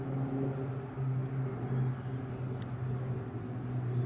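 Three single-engine propeller aircraft flying overhead in formation: a steady, low drone from their engines and propellers.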